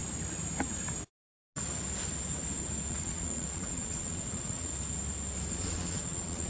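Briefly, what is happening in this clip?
Steady high-pitched drone of an insect chorus in the forest, with a few faint ticks and rustles.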